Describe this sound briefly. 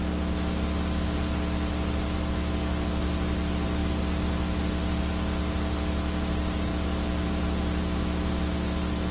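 Steady electrical mains hum with a ladder of buzzing overtones over an even hiss; no sound of the gymnastics or the arena comes through.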